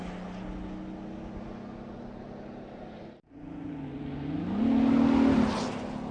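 Opel Omega 3.2 V6 (Y32SE) engine and Jetex rear exhaust box in two drive-bys. First the note fades steadily as the car pulls away, then, after a sudden cut, the car approaches with the engine note rising, passes loudest about two-thirds of the way in, and drops in pitch as it fades away.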